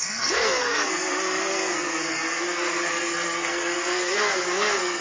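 Brushless motors and propellers of a 250 mm FPV quadcopter (2205 2000kv motors on 4S), heard close from the onboard camera. They spin up sharply, then run at a fairly steady pitch with a high electrical whine, dipping and rising briefly twice near the end as the throttle changes.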